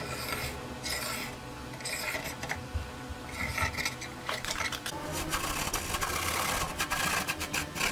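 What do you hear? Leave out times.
Steel wool scrubbed rapidly back and forth over the old wooden boards of a chest lid, rasping off wet, flaking old paint.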